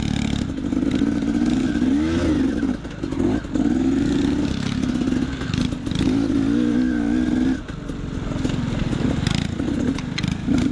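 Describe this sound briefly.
KTM dirt bike's engine running under the rider, its pitch rising and falling as the throttle is worked, with several brief dips as the throttle is rolled off.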